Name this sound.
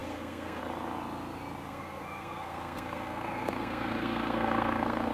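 helicopter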